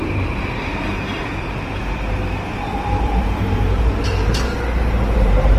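A train approaching along the tracks, its low rumble growing louder from about halfway through. Two brief high-pitched squeaks come about four seconds in.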